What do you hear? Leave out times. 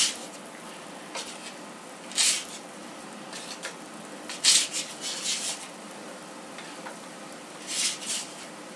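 Welshcake dough rounds sizzling as they are laid one at a time onto a hot cast-iron pot: a short sharp burst of sizzling as each one goes in, over a faint steady sizzle.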